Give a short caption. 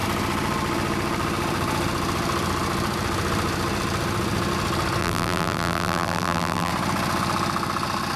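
Single-cylinder diesel engine (Yanmar TF85) of a two-wheel hand tractor running steadily under load as the tractor drags its cage wheels and levelling board through paddy mud.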